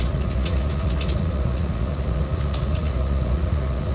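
Steady low background hum with a few light clicks scattered through it, as of a computer mouse being worked while drawing.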